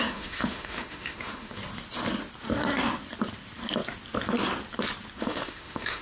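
A litter of two-week-old puppies nursing from their mother: quiet wet suckling and smacking, many small irregular clicks.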